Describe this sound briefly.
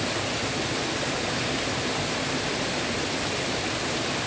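Steady rushing noise of flowing water.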